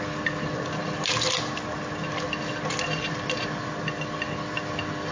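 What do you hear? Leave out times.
Sliced red onions tipped off a china plate into coconut milk in a clay pot.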